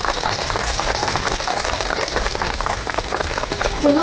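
Scattered, irregular sharp claps and clacks, about ten a second, over a faint steady hiss of outdoor crowd noise.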